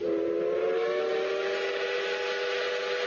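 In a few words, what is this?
steam whistle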